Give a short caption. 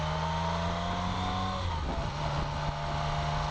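BMW K75RT motorcycle's three-cylinder engine pulling hard under acceleration.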